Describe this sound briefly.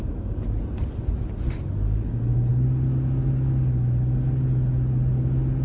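Road noise inside a moving car on a highway: a steady low rumble.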